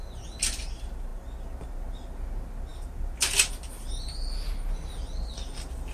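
A dry leaf crackling sharply about three and a half seconds in as a cat swats and bites it, with a smaller rustle about half a second in. Small birds chirp in short arched calls in the background.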